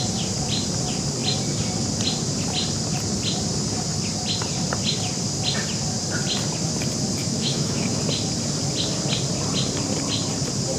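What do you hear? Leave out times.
Outdoor ambience: a steady high insect drone.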